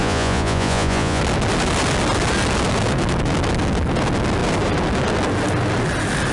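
Loud, steady rush of wind on the microphone of a phone aboard a speedboat running fast, mixed with the noise of the boat and its engine.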